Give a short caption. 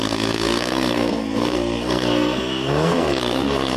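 Motocross bike engine heard from on board, revving hard and easing off in turn, its pitch climbing and dropping again and again with the throttle and gear changes.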